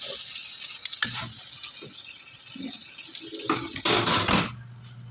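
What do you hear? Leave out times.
Roast lamb pieces sizzling in a metal pan while metal tongs click and scrape against it as they are turned.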